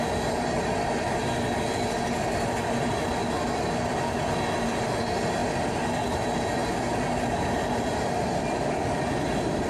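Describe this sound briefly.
Freight train's tank cars rolling past.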